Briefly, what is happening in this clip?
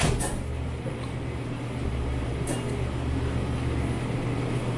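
A few light knocks and clicks of a paper coffee cup and food wrappers being handled on a counter.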